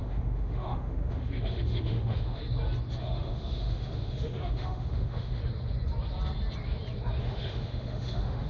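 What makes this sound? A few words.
rumble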